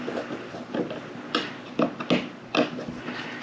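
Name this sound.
screwdriver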